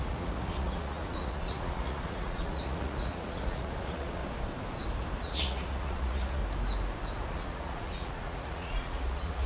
Under the tree, Hot weather, Birdsong, Traffic Sound
Zoom H6 MS mic+ Rode NT4